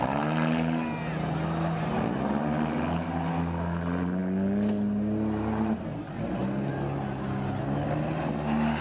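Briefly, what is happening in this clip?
Demolition derby car engines revving up and down, several at once, with a few sharp bangs of cars colliding.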